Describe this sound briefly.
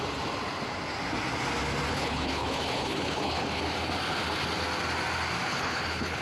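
A set of SNCF X73500 diesel railcars running past close by.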